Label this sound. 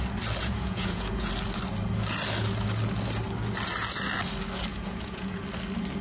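aluminium foil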